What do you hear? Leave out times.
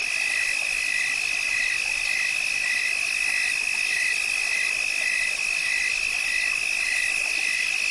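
Night chorus of insects and frogs.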